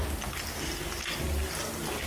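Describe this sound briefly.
Close-miked eating of a khinkali dumpling: biting into the soft dough, sucking and chewing, with wet mouth clicks and smacks.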